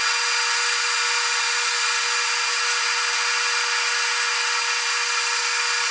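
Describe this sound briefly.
Metal lathe running, turning a steel rifle barrel.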